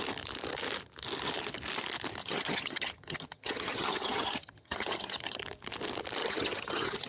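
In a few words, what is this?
plastic bag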